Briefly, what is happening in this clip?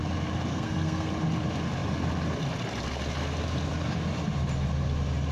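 Komatsu D85E-SS crawler bulldozer's diesel engine running under load as it works broken rock.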